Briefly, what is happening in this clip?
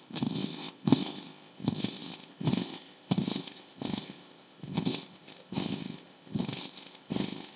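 A tom cat (male domestic cat) purring steadily.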